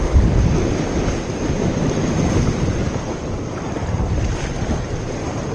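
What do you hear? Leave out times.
Surf surging and washing over shoreline rocks, with wind buffeting the microphone.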